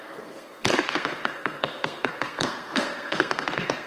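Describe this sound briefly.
Tap shoes striking a wooden stage floor in an unaccompanied tap solo: quick runs of taps.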